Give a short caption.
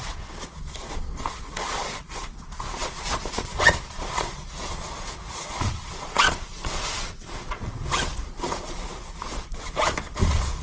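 A UATAC Gen 5.6 ripstop jacket handled by gloved hands: nylon fabric and its quilted lining rustling and crinkling in many short scratchy strokes, with zippers on the pockets pulled now and then.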